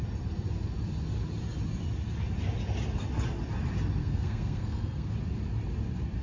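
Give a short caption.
Covered hopper cars of a freight train rolling past: a steady low rumble of steel wheels on rail.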